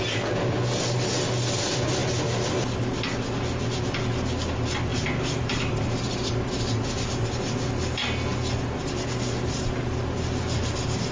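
A rag rubbing a finish onto a steel table frame in quick scratchy strokes, over a steady low hum, with a sharp click about eight seconds in.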